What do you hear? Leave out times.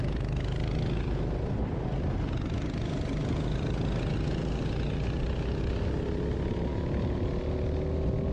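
Go-kart engine running under steady throttle with a heavy low rumble.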